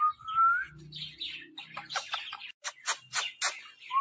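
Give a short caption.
Rose-ringed (Indian ringneck) parakeet whistling.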